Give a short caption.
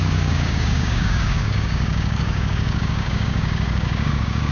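KTM 790 Duke's parallel-twin engine under way.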